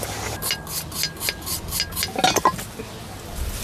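Sharp metallic clinks and taps from a knife and an old box iron being handled, about a dozen in the first three seconds.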